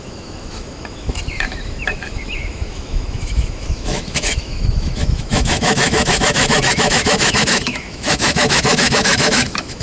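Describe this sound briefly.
Saw cutting bamboo with rapid, repeated back-and-forth strokes. The strokes come in runs broken by short pauses.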